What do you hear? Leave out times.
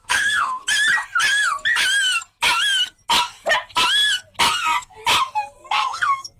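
Miniature Schnauzers howling: one long rising howl opens.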